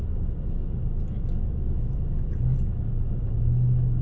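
Steady low rumble of a car cabin, with a low hum coming in about halfway through. Faint small ticks and rustles come from a burger being handled and bitten.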